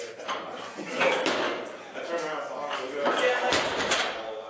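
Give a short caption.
Indistinct voices in the background, with a few sharp knocks and clanks from the loaded steel barbell and its plates as the lift is made.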